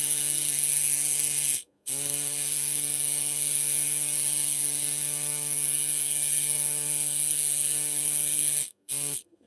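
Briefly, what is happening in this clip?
Homemade tattoo machine's small DC motor buzzing steadily as it drives the needle.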